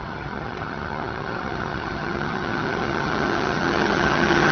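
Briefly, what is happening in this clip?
A class 189 electric locomotive hauling a container freight train approaches and passes.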